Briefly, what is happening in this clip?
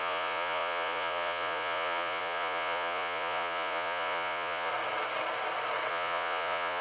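Steam wand of a 1990 Caffè Italiano espresso machine hissing steadily into a cup of water, siphoning water from the tank through the wand and hose to flush out leftover milk.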